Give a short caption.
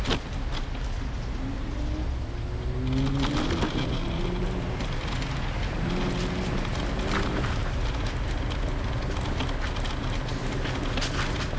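Heavy wind rumble buffeting the microphone while riding, over city street traffic.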